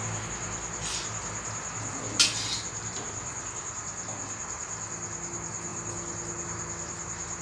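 Steady high-pitched trill of crickets over a faint low hum. About two seconds in, a metal ladle clinks once against the wok as curry is scooped out.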